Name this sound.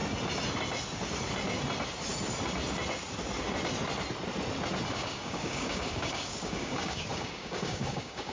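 freight train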